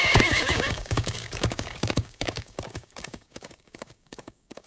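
A horse whinnies, then its hoofbeats gallop off and fade into the distance.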